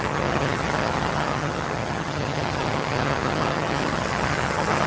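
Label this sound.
ocean waves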